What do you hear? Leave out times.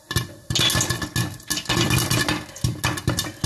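Popcorn kernels popping in a lidded pan with ghee and sugar, popped corn knocking against the glass lid.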